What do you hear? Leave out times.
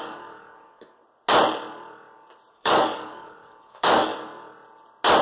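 Scattered faint clicks and rustling.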